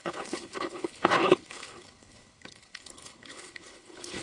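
Small live fish flapping and pattering in a plastic bucket as they are shaken out of a mesh net bag, with scattered small clicks and rustling of the net and a louder rustle about a second in.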